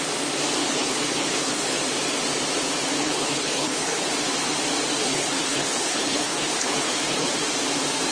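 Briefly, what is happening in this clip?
Steady, loud mechanical noise with a low hum.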